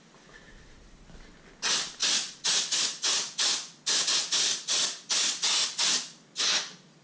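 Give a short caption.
A trigger spray bottle squirted in about twenty quick bursts, each a short hiss.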